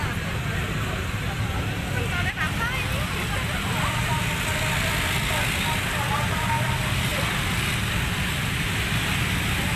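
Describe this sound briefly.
Traffic jam of motorbikes and scooters: many small engines idling and creeping forward as a steady low rumble, with people's voices in the background and a couple of brief clicks.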